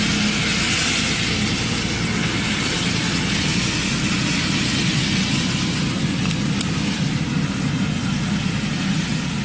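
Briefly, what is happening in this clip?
Large Claas Xerion tractor's diesel engine running steadily under load as it pulls a slurry tank and soil injector through the field.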